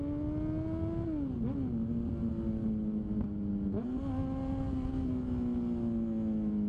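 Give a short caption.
Kawasaki Z1000 R inline-four motorcycle engine running under way, heard from the rider's seat.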